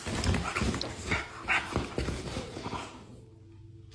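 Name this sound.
dog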